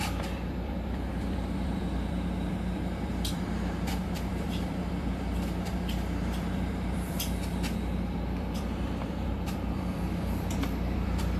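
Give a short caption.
Ceiling fan running with a steady low hum, with scattered faint clicks over it.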